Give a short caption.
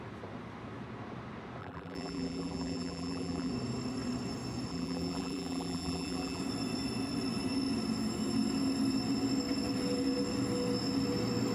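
Rhaetian Railway train, a Ge 4/4 II electric locomotive hauling red coaches, rolling slowly round a tight curve on street track, its wheels squealing in several steady high tones.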